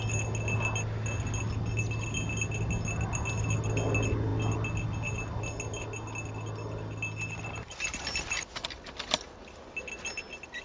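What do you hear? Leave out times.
Light metallic jingling and clinking from a Belgian draft horse's harness chains and the horse-drawn field implement it pulls, over a steady low hum.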